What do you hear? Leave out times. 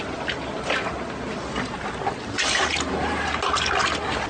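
A basin of cow-dung, cow-urine and water slurry is tipped into a plastic drum.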